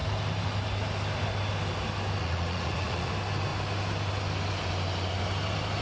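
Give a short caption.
John Deere tractor's diesel engine running flat out under heavy load as it drags a weight-transfer sled, a steady heavy drone with a thin high whine above it.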